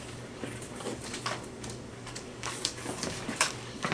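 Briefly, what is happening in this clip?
Two handbags being handled and lifted.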